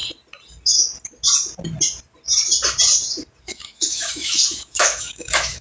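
Close-miked chewing and lip-smacking while eating, wet mouth sounds coming in short irregular bursts with sharp clicks.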